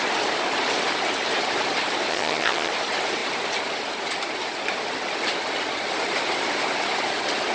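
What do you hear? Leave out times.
Heavy rain falling steadily on corrugated metal sheet roofing.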